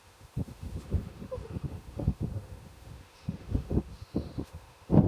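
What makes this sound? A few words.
wind noise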